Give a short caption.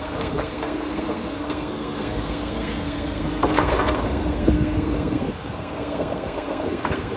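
JCB 214 backhoe loader's diesel engine running at a steady speed with an even hum, with a few short knocks and rattles from the machine.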